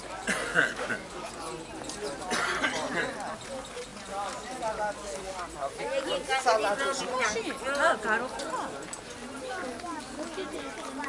Gyumri, Arménie - Gyumri market
The daily Gyumri market, where you can find absolutely everything you want. A long walk between the between vendors' stalls.